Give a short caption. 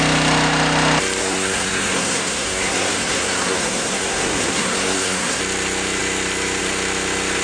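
Predator 212cc single-cylinder gasoline engine running a semi-trash water pump at steady speed, with the hiss of a heavy water jet from the discharge hose.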